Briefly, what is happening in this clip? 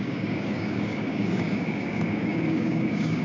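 Automatic car wash machinery and water spray heard from inside the car: a steady drone with a high whine, and several swishes as cloth brushes pass over the car.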